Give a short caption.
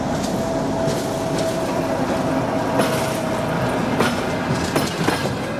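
Red diesel track motor car (motovoz) drawing near along the rails.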